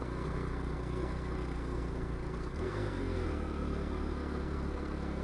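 Honda Pop 110i's small single-cylinder four-stroke engine running under load as it climbs a loose dirt slope. The engine note dips about two and a half seconds in, then holds steady.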